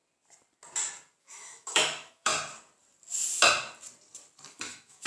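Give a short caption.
A small spoon knocking and clattering against a stainless steel container, in irregular groups of sharp taps with short gaps between them.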